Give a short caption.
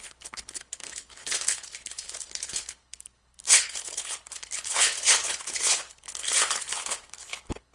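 Foil trading-card pack being opened by hand, the wrapper crinkling in two long stretches of crackling noise.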